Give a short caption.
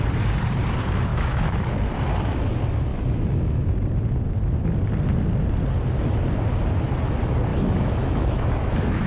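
Wind rumbling hard on the microphone at high skiing speed, with the steady hiss and scrape of race skis running on groomed snow.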